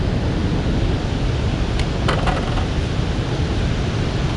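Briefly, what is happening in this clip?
Steady rush of turbulent water released through a dam's gates, churning around a small boat, with wind on the microphone. A few small clicks and knocks are scattered through it.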